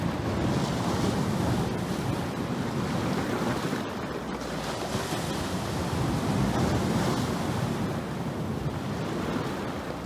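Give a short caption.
Sea waves breaking and washing against a shore of large boulders.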